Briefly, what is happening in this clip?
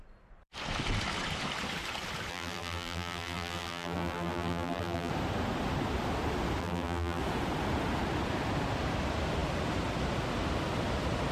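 Steady rushing of a mountain stream.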